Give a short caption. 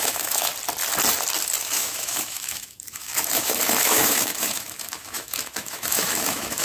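Clear plastic shrink-wrap on a pack of sponge cleaning cloths crinkling and rustling as it is pulled open and peeled off by hand.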